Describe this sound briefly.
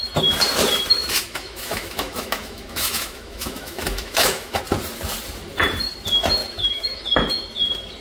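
Hard objects knocking and clinking as they are handled.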